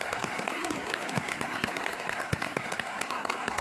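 Audience applauding in a large hall, a dense patter of claps, with a few drawn-out cheers rising over it about half a second in and again near the end.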